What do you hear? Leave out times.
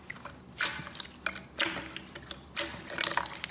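Hands squishing and pressing slime, making sharp wet clicks and pops as air pockets burst.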